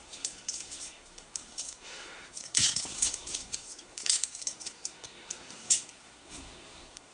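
Foil trading-card pack wrapper being torn open by hand: a series of short crinkling rustles, the loudest a little past two seconds in.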